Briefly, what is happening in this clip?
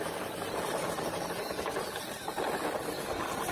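A line of plastic toy trucks towed by an RC pickup, rolling over rough concrete.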